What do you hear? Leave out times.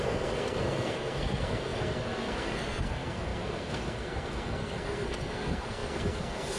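Electric wheelchair drive motor whining.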